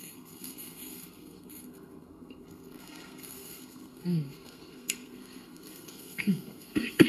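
Close-up mukbang eating: a woman biting and chewing crab leg meat. About four seconds in she gives a short hum, and in the last two seconds there are a few short, sharp coughs or throat sounds as the spicy seasoning catches the back of her throat.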